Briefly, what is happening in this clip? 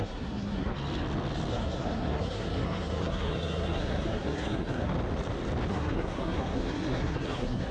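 Cabover Peterbilt's diesel engine pulling the loaded trailer away from a stop and up to highway speed, with a couple of brief dips in the engine sound. Heavy wind rush on the microphone and tyre roar run under it.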